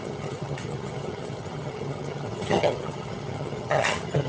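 A spoon stirring in a plastic measuring jug to dissolve stock pots in boiling water, with a few short knocks of the spoon against the jug in the second half, over a faint steady hiss.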